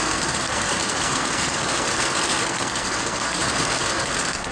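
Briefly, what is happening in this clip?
Standard Fireworks Laserquest ground fountain burning.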